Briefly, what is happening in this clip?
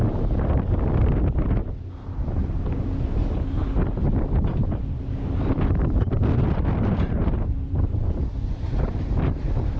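Wind buffeting the microphone over rushing, breaking sea water beside a fishing boat in rough sea, with the boat's low rumble underneath. A low steady hum comes and goes at times.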